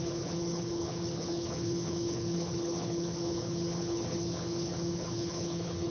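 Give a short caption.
Gravity-feed automotive spray gun hissing as paint is sprayed onto a truck panel.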